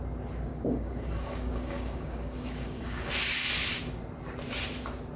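Deco mesh and wired ribbon rustling briefly as the swag is lifted and handled, after a small knock about half a second in.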